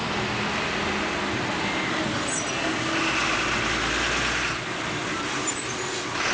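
A motor vehicle engine running amid road traffic noise, a low rumble that steps up about two and a half seconds in and again near the end.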